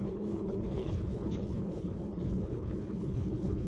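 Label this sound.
wind and water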